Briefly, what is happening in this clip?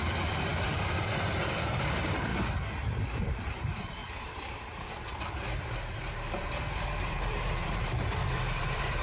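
Iveco automated side-loader garbage truck's diesel engine running as it pulls up to the kerb, with air brake hiss and a few clunks.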